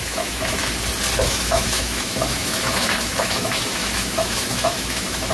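Chicken wings sizzling in a pot as they are stirred with a wooden spoon, with scattered light knocks and scrapes of the spoon against the pot.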